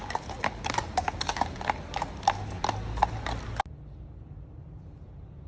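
Hooves of two walking horses clip-clopping on a wet road: a quick, irregular run of sharp hoof strikes over a low city rumble. The sound cuts off abruptly about four seconds in, leaving a low, steady hum.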